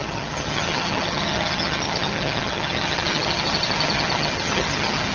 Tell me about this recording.
Cars passing by, a key feature of the main street. The square is surrounded by a parking and Konstantinou Zavitsianou street.